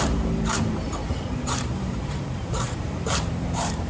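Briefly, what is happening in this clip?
Kitchen knife slicing raw carrots into rounds on a wooden cutting board.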